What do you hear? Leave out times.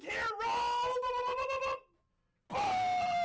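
A man screaming and yelling in excitement, his voice pitched very high; after a brief silence a long cry slides steadily downward in pitch.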